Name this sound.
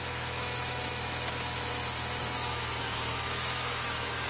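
tractor engine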